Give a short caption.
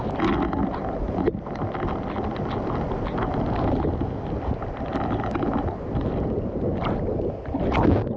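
Waterfall crashing down right at the microphone, water pouring and splashing onto it in a loud, steady rush.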